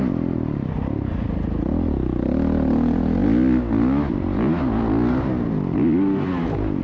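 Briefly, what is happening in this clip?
Pit bike engine revving under changing throttle, its pitch rising and falling again and again.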